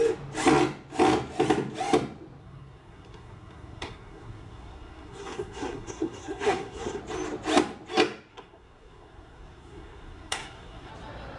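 Hand tool work against a plywood board while a mounting bracket is fixed to it: a quick run of short rasping strokes, a second run a few seconds later, and a single sharp click near the end.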